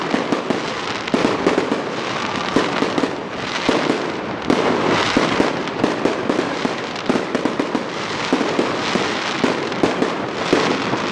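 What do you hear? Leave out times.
Aerial fireworks going off in a dense barrage: a rapid, unbroken run of sharp bangs over continuous crackling from bursting shells.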